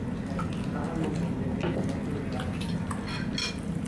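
Light clinks and clatter of ceramic plates and a drinking glass, with the sharpest clink about three and a half seconds in, among the soft sounds of hand-eating from the plates.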